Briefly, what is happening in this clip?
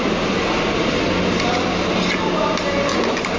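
Steady restaurant din with a murmur of voices, broken by a few sharp clinks of a metal spoon and fork against a plate.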